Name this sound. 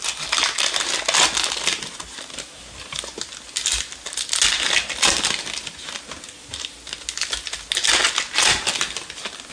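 card pack wrapper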